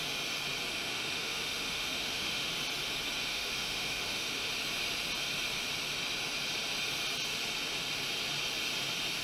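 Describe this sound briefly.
Hot air from a rework station blowing a steady hiss onto solder paste on a new graphics-card power connector's pins, heating it to reflow.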